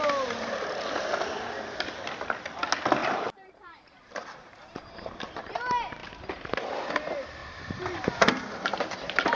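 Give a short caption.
Skateboard wheels rolling on concrete ramps, with sharp clacks of boards hitting the ground again and again.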